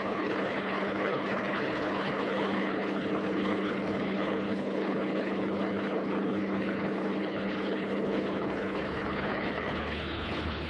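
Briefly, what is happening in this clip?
Steady drone of an aircraft engine: a constant hum with several held tones over a hiss.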